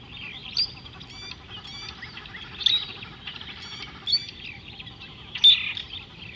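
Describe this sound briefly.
A dense chorus of small birds chirping: many short, high calls overlapping without pause.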